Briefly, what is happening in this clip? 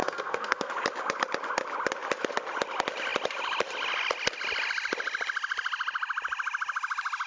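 Police car siren wailing.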